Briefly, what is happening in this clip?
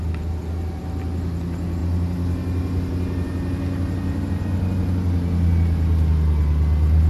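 Car engine running as it tows the loaded boat trailer.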